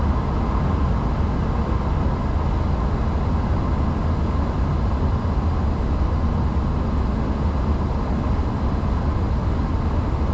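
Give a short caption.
Steady, loud cockpit noise of an Airbus A340-600 during its take-off and departure: a deep, even rumble of airflow and its four Rolls-Royce Trent engines, with a faint steady hum above it.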